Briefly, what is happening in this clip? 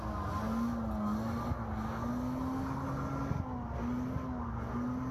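Mazda rotary engine held at high revs during a tyre-smoking burnout, the pitch bouncing up and down.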